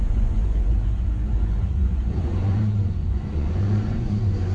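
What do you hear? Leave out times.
6.6-litre Duramax turbo-diesel V8 idling steadily, heard at the exhaust tip.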